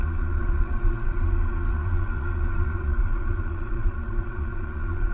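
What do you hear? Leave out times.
Steady low rumble of road traffic, over a constant hum of several steady tones.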